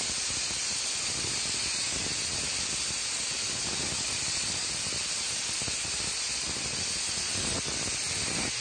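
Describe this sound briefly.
Compressed-air spray gun spraying bed liner with a steady, loud hiss.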